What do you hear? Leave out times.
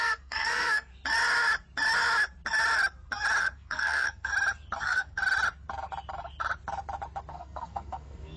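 White-breasted waterhen calling loudly.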